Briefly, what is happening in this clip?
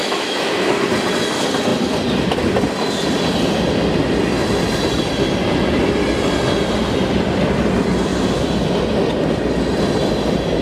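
Freight cars of a long mixed freight train, covered hoppers and tank cars, rolling past. Their steel wheels make a steady, unbroken rumble on the rails.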